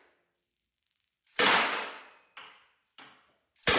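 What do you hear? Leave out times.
Byrna SD XL CO2-powered launcher firing kinetic plastic projectiles.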